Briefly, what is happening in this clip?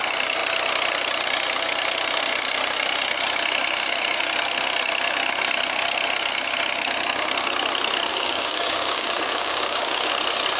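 A tubewell's outlet pipe gushing a heavy, continuous stream of water that splashes into a muddy pool, over a steady machine hum from the pump.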